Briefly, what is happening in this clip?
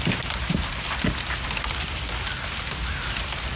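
Hail falling: a dense, irregular stream of sharp ticks as small hailstones strike a wooden table.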